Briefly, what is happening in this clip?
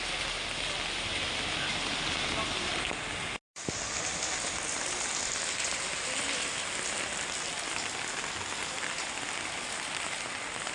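Heavy rain falling steadily on paving and on an umbrella held overhead, an even hiss of drops.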